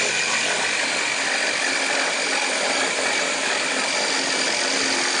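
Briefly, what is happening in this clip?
Ryobi 4.8-amp variable-speed jigsaw cutting a wooden board.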